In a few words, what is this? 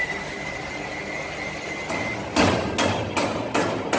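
hammer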